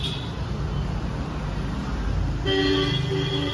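Street traffic rumbling, with a short high beep just after the start and a vehicle horn honking for about a second near the end.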